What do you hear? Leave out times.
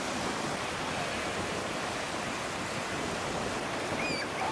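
Small waves breaking and washing through shallow water, a steady surf noise with wind on the microphone.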